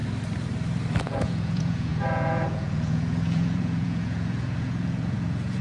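Horn of an approaching Long Island Rail Road train sounding one short blast about one and a half seconds in, over a steady low rumble of the oncoming train. A single sharp click comes about half a second in.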